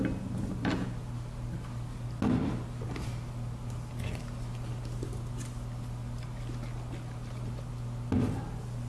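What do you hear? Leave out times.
Wooden spatula stirring and scraping raisins and melting butter around a nonstick frying pan, with quick clicks and scrapes.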